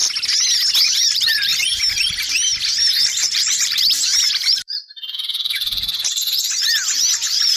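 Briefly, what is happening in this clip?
Bird-lure recording.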